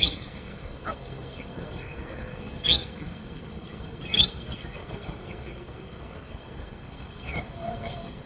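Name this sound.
bird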